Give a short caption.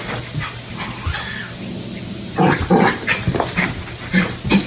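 Small dog barking at its own reflection in a mirror, in short, sharp barks repeated in two runs.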